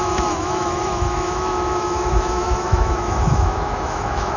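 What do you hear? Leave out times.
Camera drone's propellers humming, a steady buzzing whine that wavers slightly in pitch and slowly grows fainter as the drone flies off.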